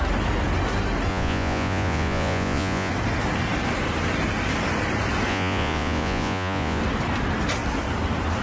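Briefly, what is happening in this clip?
Steady city street noise: a low traffic rumble under a general urban din.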